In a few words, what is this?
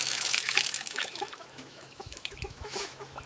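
water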